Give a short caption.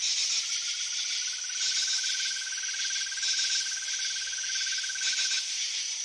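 Crickets chirping in a dense, continuous high-pitched chorus of fast pulsing chirps, from an evening nature recording.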